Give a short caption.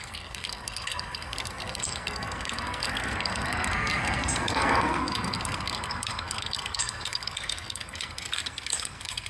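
Small inertial hammer wheels rolling over asphalt, their hammers knocking in a dense, irregular run of small clicks.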